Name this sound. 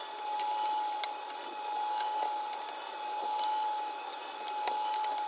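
appliance hum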